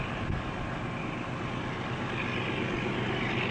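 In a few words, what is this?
engine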